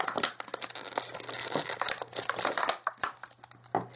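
Clear plastic packaging crinkling and crackling as hands squeeze and handle it. The crackles come thick and fast for about three seconds, ease off briefly, then a sharp crackle comes near the end.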